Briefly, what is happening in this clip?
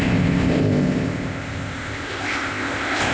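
Caterpillar M325D wheeled material handler running.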